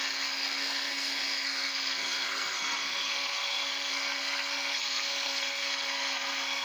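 Electric masonry saw running steadily while cutting into the brick base of a chimney to make a slot for a horizontal damp-proof barrier. It is a constant motor whine with cutting noise and stops abruptly near the end.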